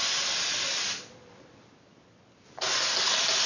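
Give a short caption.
Hand-held spray bottle of warm water misting conditioner-coated hair in three long hissing sprays.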